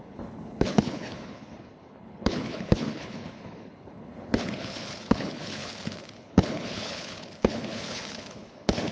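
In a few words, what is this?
fireworks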